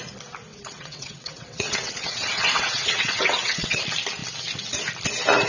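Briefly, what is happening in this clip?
Oil sizzling in a steel kadai with green chilli, bay leaves, cumin and ginger frying.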